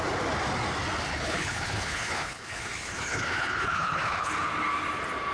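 Amtrak Keystone train with an ACS-64 electric locomotive passing close on the adjacent track: a loud, steady rumble and rush of wheels on rail. After a short break, a high tone slides slowly down as the locomotive goes by.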